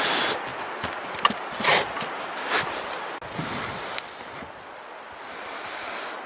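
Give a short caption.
A person blowing long breaths into a tinder bundle of birch bark and lichen around a glowing ember of tinder fungus, to fan it into flame.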